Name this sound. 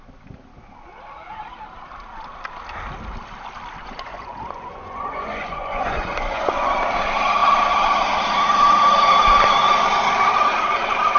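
RC car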